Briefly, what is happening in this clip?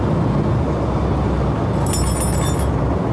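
Light metallic clinking of hydraulic gear pump parts being handled on a steel bench.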